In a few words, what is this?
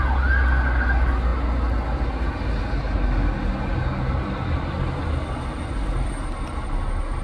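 ambulance siren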